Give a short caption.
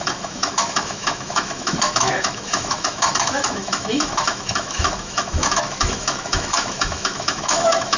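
Wilesco D10 toy steam engine running under steam, its piston driving the flywheel with a rapid, slightly irregular clicking chatter.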